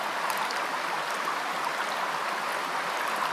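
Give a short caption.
A shallow rocky stream running steadily over stones and a small cascade: an even, unbroken water noise.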